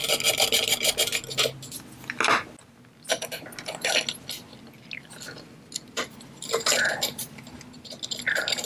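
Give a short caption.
Small metal engine parts being handled and fitted by hand: scattered clicks, taps and scrapes as breaker points, an ignition coil and a brass part go onto a Maytag engine's cast magneto plate. A few sharp clicks stand out, with quieter stretches between.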